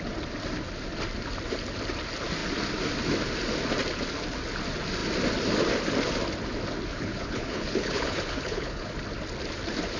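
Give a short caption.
Rushing water of a dam tailrace, the heavy flood-release outflow churning below the spillway gates. It runs on without a break and swells louder at times.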